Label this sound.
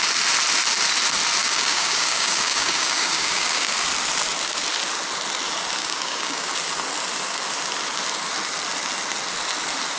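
frying sausage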